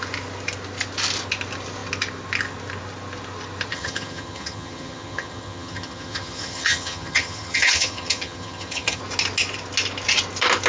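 Small plastic clicks and scrapes as the hollow plastic shell pieces of a toy ball are pressed and twisted together by hand. The clicks are scattered at first, then come quicker and louder from about six and a half seconds in.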